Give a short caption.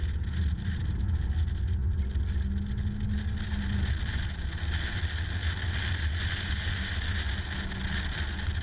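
Stock 2003 Mazda Miata's 1.8-litre four-cylinder engine running at track speed, mixed with heavy wind rush from the open top on the microphone. The sound stays steady, with no sharp shifts or revs.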